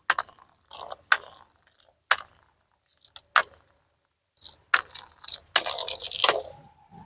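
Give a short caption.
Glass bottles filled with gel water beads tumbling down concrete steps, clinking and knocking against the step edges.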